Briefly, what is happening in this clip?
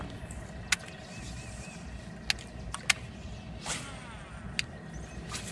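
Wind buffeting the microphone and water lapping against a bass boat's hull, with scattered sharp clicks and taps.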